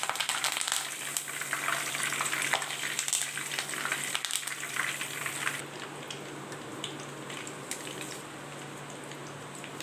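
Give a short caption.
Fresh curry leaves sizzling and crackling in hot frying oil inside a wire-mesh strainer.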